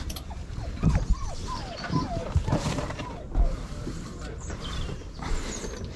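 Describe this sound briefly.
Hands rummaging through T-shirts packed in a cardboard box: irregular rustling of cotton fabric and scraping of the cardboard, with a couple of dull knocks as the box is bumped.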